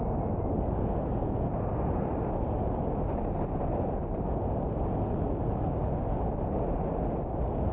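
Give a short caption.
Steady, loud wind rushing over an action camera's microphone during paraglider flight, a dense low rumble with no other clear sound.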